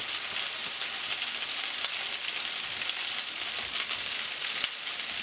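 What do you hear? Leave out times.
Potato sticks and bacon sizzling steadily as they fry in a non-stick frying pan.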